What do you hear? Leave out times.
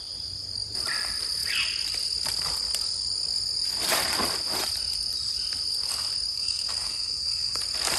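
Dry wood ash being handled and pressed by hand into the insulating gap of a clay furnace, with soft crunching and rustling.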